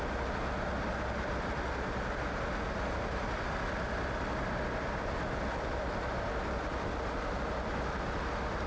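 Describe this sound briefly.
A vehicle driving at a steady speed: an unbroken drone of engine and road noise, heaviest in the low end, with faint steady tones and no change through the stretch.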